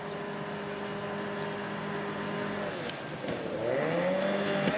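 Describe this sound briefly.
Racing powerboat's outboard engine running through river rapids.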